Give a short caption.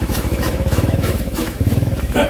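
Small motorcycle engine idling nearby with a rapid, even putter.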